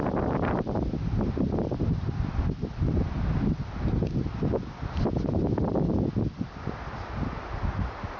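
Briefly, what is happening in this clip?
Wind buffeting the microphone in irregular gusts, a loud, uneven rumble with no speech.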